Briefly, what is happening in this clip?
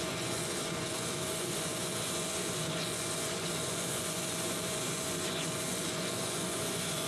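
Crankshaft grinding machine running, its wheel grinding a main bearing journal of a crankshaft under a flood of coolant.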